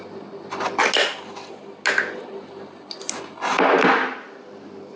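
Clicks and taps of a small cosmetics pot being handled with the fingers. The loudest are two knocks close together about four seconds in.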